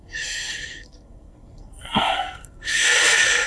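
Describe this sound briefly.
A man breathing hard, with three audible breaths, the last the longest and loudest, from the exertion of playing a hooked thornback ray on the rod.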